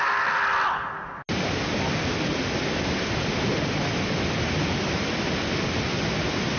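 A loud, shrill, pitched sound for about the first second, cut off abruptly; then a steady rushing roar of falling water heard from the jungle floor.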